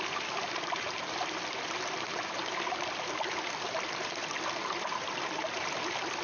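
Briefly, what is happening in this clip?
Shallow river water trickling and bubbling close by, with small splashes around a hand and a rainbow trout held in the current.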